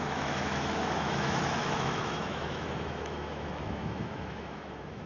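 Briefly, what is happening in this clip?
A motor vehicle driving past.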